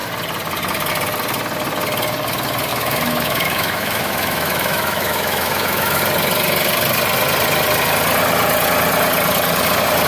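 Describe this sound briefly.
Sonalika DI 745 III tractor's three-cylinder diesel engine running steadily while it pulls a heavily loaded trolley.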